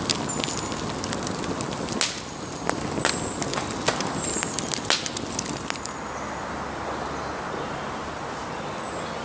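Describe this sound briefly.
Wood campfire crackling, with irregular sharp pops over a low hiss.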